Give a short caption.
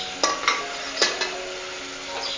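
Ridge-gourd curry simmering and sizzling in a metal pot on a gas stove. A few sharp knocks cut through.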